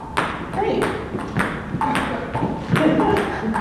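A ping-pong ball tapped on a paddle at an even pace, about two taps a second, each a short, sharp click.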